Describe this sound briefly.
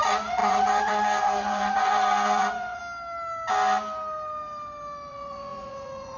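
Fire engine and rescue ambulance sirens wailing in long, slow rising and falling sweeps.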